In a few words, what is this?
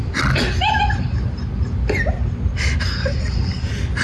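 laughter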